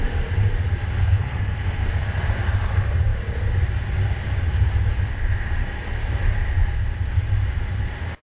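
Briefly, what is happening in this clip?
Enduro motorcycle riding, its engine running steadily under a heavy, fluctuating low rumble.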